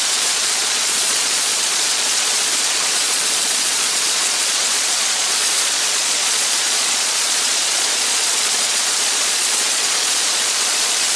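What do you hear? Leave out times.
Aircraft radial engine running on the ground with its propeller turning, heard as a steady, even rushing noise that is mostly hiss, with no distinct engine beat.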